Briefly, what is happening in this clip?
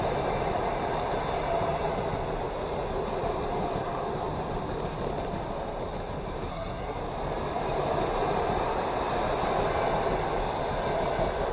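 Passenger train coaches rolling past at close range: a loud, steady rumble and hiss of wheels on rail.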